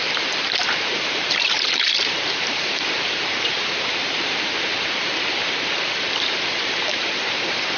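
Shallow river running steadily over gravel. About one and a half seconds in, a brief splashing as the plastic outer cup of a Grayl water purifier is dipped under to fill with river water.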